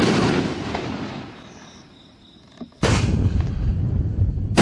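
A 4-inch aerial canister shell bursts with a sudden loud bang that rolls away over about two seconds. About three seconds in, a loud steady low rumble sets in, and another sharp bang comes near the end.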